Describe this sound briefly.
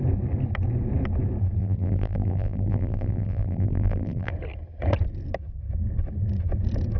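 Underwater sound picked up by a GoPro in its waterproof housing on a crab trap.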